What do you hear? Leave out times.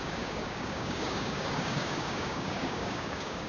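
Ocean waves and wind: a steady, even rush of sea noise.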